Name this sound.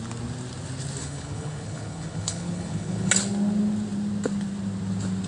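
motor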